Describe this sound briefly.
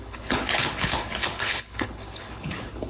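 Tarot cards being shuffled and handled: a run of quick, light clicks and flicks.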